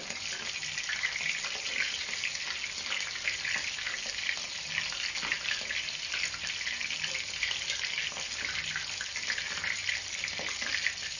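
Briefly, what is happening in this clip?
Shell-on, cornstarch-coated shrimp deep-frying in oil at about 180 °C.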